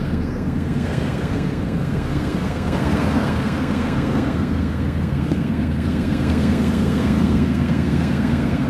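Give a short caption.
Low, steady engine drone of the Towada-class replenishment ship JS Towada's diesel engines as the ship passes, growing slightly louder, over wind and lapping water.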